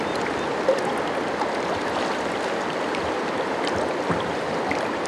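Steady rush of river current flowing past, with a few faint taps.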